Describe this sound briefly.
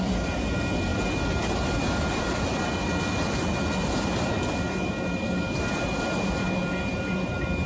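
Union Pacific freight train of autorack cars rolling steadily past at close range: a continuous rumble and clatter of steel wheels on the rails, with a few steady high tones over it.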